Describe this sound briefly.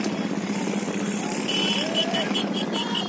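Several motorcycles running together at steady riding speed, their engines a continuous hum, with people's voices over them.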